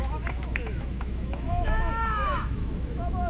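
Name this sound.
voices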